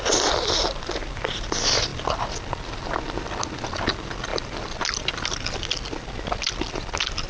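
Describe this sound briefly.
Close-miked chewing of a steamed chicken momo: wet mouth clicks and smacks scattered throughout.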